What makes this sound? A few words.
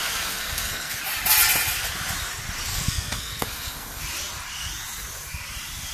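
RC car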